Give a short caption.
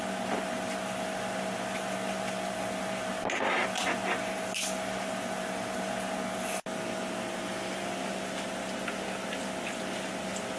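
A metal spoon clinks sharply against a ceramic bowl now and then as food is mixed in it. Under the clinks runs a steady electrical hum.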